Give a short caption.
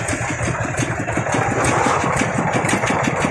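The engine of a site concrete mixer with a hoisted loading hopper, running steadily.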